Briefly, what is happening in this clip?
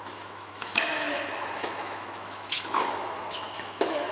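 Tennis racket striking the ball in a reverberant indoor hall.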